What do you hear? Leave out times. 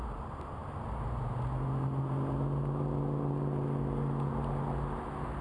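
Car traffic at a busy intersection: a steady low rumble of engines.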